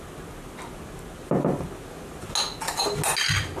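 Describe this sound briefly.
A metal spoon clinking and scraping against a ceramic bowl while scooping sticky rice.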